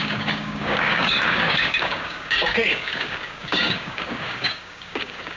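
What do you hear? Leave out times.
Repeated heavy blows of a makeshift battering ram against a locked freezer door: irregular thuds and bangs.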